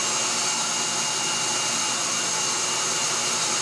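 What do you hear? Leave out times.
Themac toolpost grinder, the Clausing lathe's three-phase motor and a rotary phase converter all running together: steady loud motor noise with a high-pitched whine, as the grinder is power-fed through the jaws of a three-jaw chuck to grind out their bell-mouthed taper.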